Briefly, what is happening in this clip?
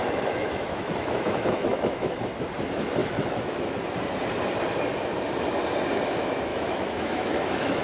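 Passenger carriages rolling past close by, their wheels clattering over the rail joints.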